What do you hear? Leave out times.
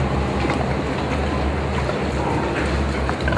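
Pigs calling in a confinement barn of metal sow crates, over a steady low mechanical hum.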